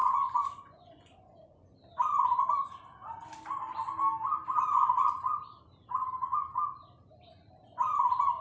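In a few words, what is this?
zebra dove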